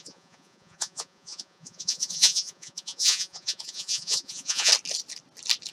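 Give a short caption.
Foil trading-card pack wrappers being torn open and crinkled: irregular bursts of tearing and rustling.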